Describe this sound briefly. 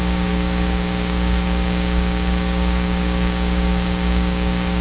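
Steady electrical mains hum with a ladder of buzzing overtones over a constant bed of hiss, unchanging throughout.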